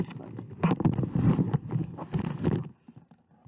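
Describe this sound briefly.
Rustling, scraping and bumping of a camera being handled and set down on a seat inside a car, with scattered knocks.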